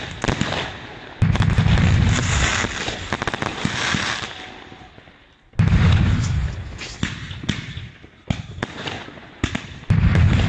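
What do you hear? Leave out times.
Consumer fireworks going off.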